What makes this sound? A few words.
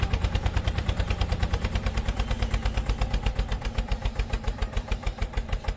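tractor engine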